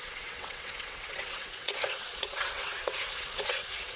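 Potatoes and peas in a spiced gravy sizzling in a metal kadai while a steel spatula stirs them. A steady frying hiss runs throughout, and from about halfway through the spatula knocks and scrapes against the pan in several sharp clicks.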